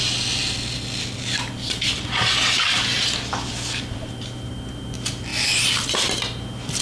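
Hobby knife blade cutting through foam board, a scratchy hiss, with several short scrapes and knocks as the board is shifted on the cutting mat.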